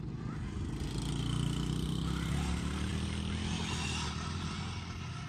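Large-scale RC car's motor running hard on a dirt track, revving up and down. It gets louder as the car comes close and slides through the loose dirt about four seconds in, then fades.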